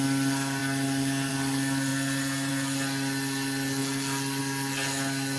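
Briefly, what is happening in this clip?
Eleksmill desktop CNC router's spindle motor running with a faint, steady hum as a V-bit engraves copper-clad PCB board.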